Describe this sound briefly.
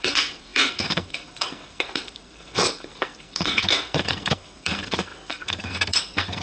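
Metal spoon stirring oats in a ceramic bowl.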